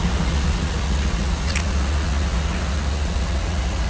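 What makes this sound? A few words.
truck engine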